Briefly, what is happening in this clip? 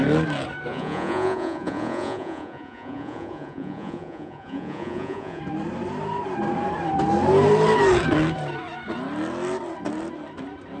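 Car engine revving up and down over and over, with tyres squealing as it spins donuts.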